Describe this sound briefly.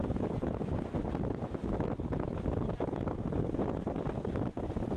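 Wind buffeting the microphone aboard a moving boat, crackling and gusting over the rush of water along the hull.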